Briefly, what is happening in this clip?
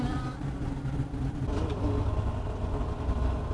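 Honey bees buzzing inside the hive over a steady low hum.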